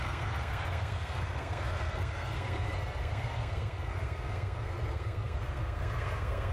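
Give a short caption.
Embraer ERJ-190 regional jet's twin GE CF34-10E turbofans running as it moves along the runway.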